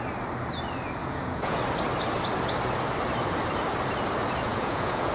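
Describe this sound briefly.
Prothonotary warbler singing.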